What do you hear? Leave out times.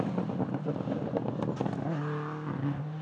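Tuned turbocharged TFSI engine of a Volkswagen Golf Mk2 hillclimb race car accelerating hard uphill, its pitch climbing through the gears.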